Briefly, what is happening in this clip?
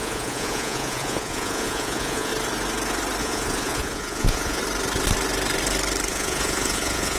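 Film projector running.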